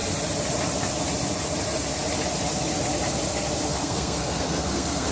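Maize sheller driven from a tractor running steadily: the tractor's diesel engine and the sheller's threshing drum make one continuous, loud mechanical noise while shelled kernels pour out.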